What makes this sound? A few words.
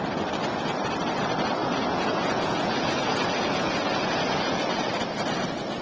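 wind and surf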